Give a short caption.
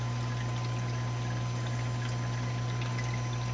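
Water pouring and trickling steadily in a saltwater aquarium's refugium sump, over a steady low hum.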